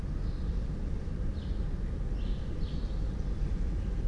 10:26 Berlin Bürknerstr., backyard window - Hinterhof / backyard ambience
it was meant as a test, but these both pidgeons communicating are worth to keep.